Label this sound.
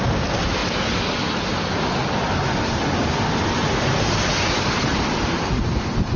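rain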